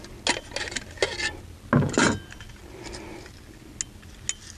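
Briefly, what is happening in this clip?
Small clicks and knocks of a backpacking canister stove being handled and fitted onto a gas canister.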